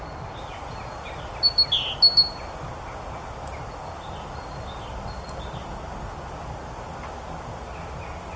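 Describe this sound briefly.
Short high bird chirps, each dropping in pitch, in three groups of two to four.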